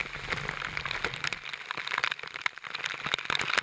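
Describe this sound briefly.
Waterfall pouring and splashing into a pool close by, water beating and gurgling around a camera held in the spray.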